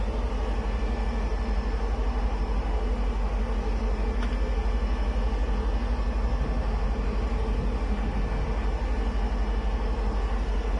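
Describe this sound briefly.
Strong wind blowing across a ship's open deck in a storm, a steady low rumble with no breaks, mixed with the constant hum of the ship's machinery.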